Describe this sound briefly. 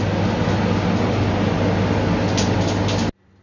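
A loud, steady mechanical drone with a low electrical hum and a few sharp clicks, heard over a charcoal grill.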